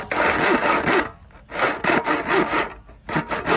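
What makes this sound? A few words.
scraping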